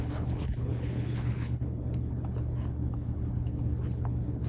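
A Goldendoodle gnawing a rawhide-free chicken chew stick: scattered small clicks and crunches over a steady low hum.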